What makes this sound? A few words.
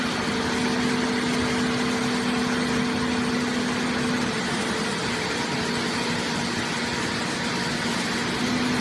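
hydraulic baler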